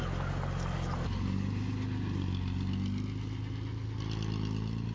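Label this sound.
diesel engine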